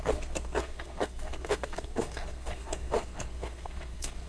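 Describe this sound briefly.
Close-miked eating: chewing of soft rice cakes and crunching of kimchi, with many small mouth clicks and the spoon scraping the bowl.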